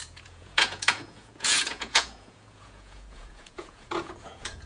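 A loose steel seat post being twisted and shifted in a bicycle's seat tube by hand, making a series of short scrapes and rubs of metal on metal, about eight in all.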